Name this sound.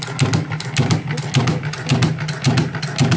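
sewing machine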